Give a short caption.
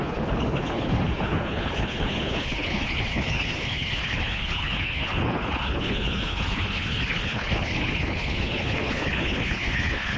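Go-kart running at speed, heard from onboard: a steady, loud rush of kart and road noise with wind on the microphone.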